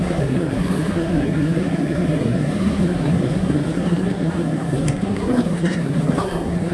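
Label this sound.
river water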